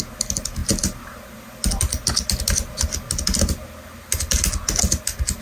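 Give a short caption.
Typing on a computer keyboard.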